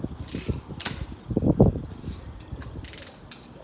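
BB gun being handled and cocked: a run of mechanical clicks and rattling knocks, the loudest clatter a little under two seconds in, with a few sharp clicks.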